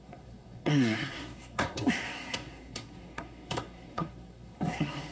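Screwdriver working the terminal screws of a 50 A range receptacle as they are tightened down on the wires. A short scrape with a falling squeak comes about a second in, then a series of sharp metal clicks roughly two a second.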